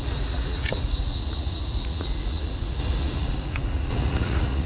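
Steady high-pitched evening chorus of crickets and other insects. One layer of the chorus stops about three and a half seconds in while the rest keeps going.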